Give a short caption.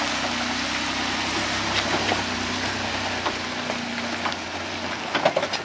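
Toyota Land Cruiser 80-series engine running at low revs as the truck crawls over rock towing a trailer, its pitch rising and falling with the throttle. It grows louder as the truck passes close and fades as it drives away.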